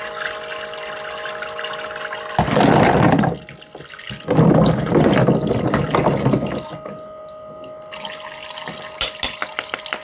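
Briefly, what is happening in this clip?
Water running from a faucet in several short bursts, with small clicks and taps between them and a faint steady hum underneath.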